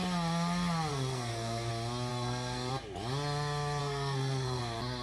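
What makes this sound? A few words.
chainsaw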